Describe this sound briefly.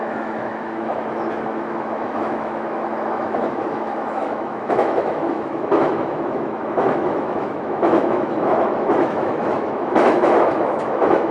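Interior of a JR East E233-1000 series electric train's motor car running at speed: the steady whine of its VVVF inverter-driven motors over rolling noise.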